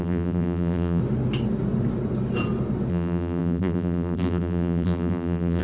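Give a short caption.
Hot-pot meal at the table: scattered small clicks, drips and wet pops from chopsticks working in a pan of simmering shabu-shabu broth and from eating, over a steady low hum.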